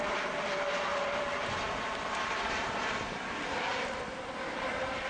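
Airbus A320-family jet airliner flying low overhead on approach with its landing gear down: a steady jet engine roar with a held droning tone that drops slightly in pitch about three and a half seconds in.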